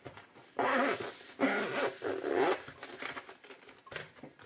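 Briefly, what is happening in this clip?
Zipper on a fabric insulated lunch bag pulled shut in two long strokes, amid small clicks and knocks of handling.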